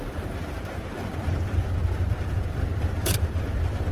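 Tofaş car's engine droning low and steady as heard inside the cabin, under an even hiss. A single brief sharp click sounds about three seconds in.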